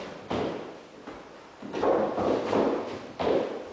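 Dancers' shoes striking and scuffing a wooden floor in Charleston steps, five or six footfalls a little under a second apart, each with a short echo.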